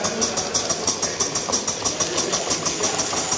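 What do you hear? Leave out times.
Model steam engine and the belt-driven dynamo it powers, running steadily with a fast, even beat over a mechanical rumble.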